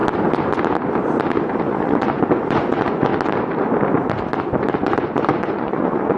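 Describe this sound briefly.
Aerial fireworks display.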